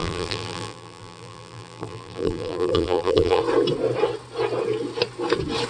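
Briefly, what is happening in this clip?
Wooden spoon stirring and scraping around a metal pot of hot sugar syrup with small clicks and scrapes, as the syrup heats toward the soft-ball stage for fondant.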